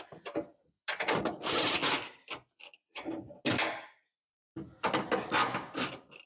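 Scraping and clunking of a battery box being worked into place, in several short bursts with pauses between.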